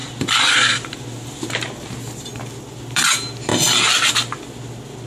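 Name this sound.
kitchen utensils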